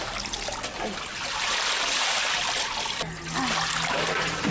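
Water sloshing and splashing as gloved hands rub and wash a colander of live loaches in a basin, then muddy water trickling and pouring out of the lifted plastic colander into a steel basin. One loud knock comes just before the end.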